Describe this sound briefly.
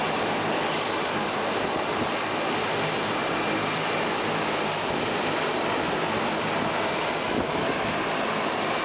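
Continuous jet engine noise on an aircraft carrier's flight deck.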